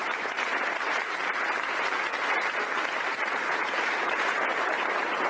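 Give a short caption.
Audience applauding: dense, steady clapping that begins right after the brass band's final chord.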